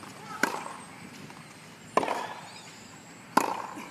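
Tennis ball struck back and forth by rackets in a rally: three sharp pops about a second and a half apart, the last the loudest.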